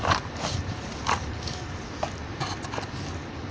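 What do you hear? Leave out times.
Dry compost being scraped and stirred in a plastic drum.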